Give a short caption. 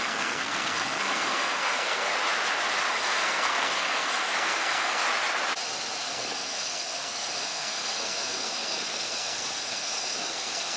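Jet engines running on an aircraft carrier's flight deck, led by an F-35C Lightning II's turbofan.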